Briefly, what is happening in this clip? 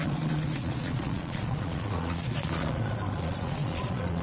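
Italian greyhounds' paws pattering and thudding as they chase each other across grass.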